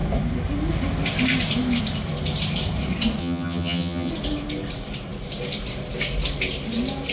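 Kitchen tap running into a sink, with irregular splashing as green onions are rinsed under the water.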